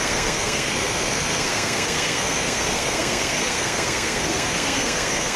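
Waterfall pouring down a rock face into a pool, a steady, even rush of falling water.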